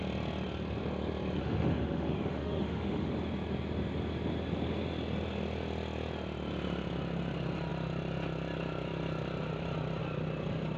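A small motorcycle's engine running steadily while it rides along a rough path, heard from on board the bike with its road and wind noise; the engine note shifts slightly about halfway through.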